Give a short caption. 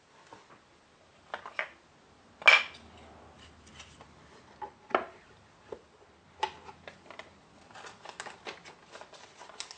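Small metal hand tools, a thin knife blade and similar, clicking and knocking against a wooden box and being picked up and set down on the bench, with light scraping between. The knocks come at irregular intervals, a dozen or so, some much louder than others.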